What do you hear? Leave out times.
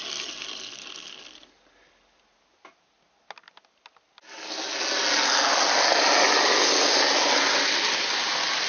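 N gauge model train running on the layout's track, a steady rushing mechanical noise from its small motor and wheels.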